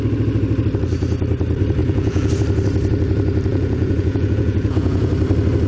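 Honda VFR motorcycle's V4 engine running steadily at low revs, an even fast pulsing with no rev-up.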